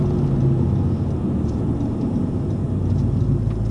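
Honda Civic Type R's turbocharged four-cylinder running at low revs, around 1,700 rpm, while the car slows, heard from inside the cabin with tyre and wind noise. A few faint clicks come near the end.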